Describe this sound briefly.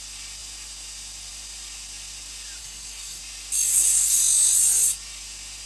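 Knife edge held against a spinning felt buffing wheel on a bench grinder to strip off the burr after sharpening. Four hissing strokes.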